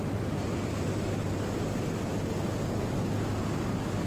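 A swollen mountain river in flood, its muddy torrent rushing with a loud, steady roar of churning water.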